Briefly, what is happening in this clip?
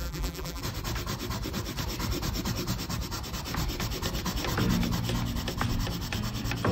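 Mahogany coloured pencil shading on drawing paper: a faint, steady scratching of quick, even back-and-forth strokes.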